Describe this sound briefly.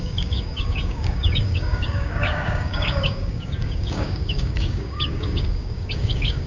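Domestic chicken chicks peeping: a steady stream of short, high, downward-sliding chirps, several overlapping. A few lower, fuller calls come in now and then.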